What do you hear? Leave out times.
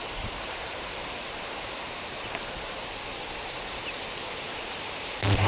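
Short circuit on a 132,000-volt power line.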